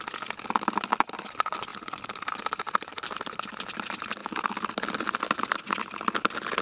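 Metal spoon stirring thick dish soap fast in a plastic bowl, whipping air into it: a dense run of quick clicks, taps and wet squelches.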